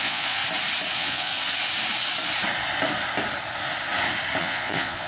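Sliced onions, tomatoes and mint sizzling in hot oil in a metal kadai while a spatula stirs and scrapes them around the pan. The sizzle suddenly turns quieter about halfway through, leaving softer frying with a few sharp spatula scrapes.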